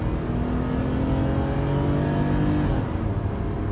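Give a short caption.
Mercedes-Benz 260E W124's 2.6-litre inline-six accelerating hard from inside the cabin.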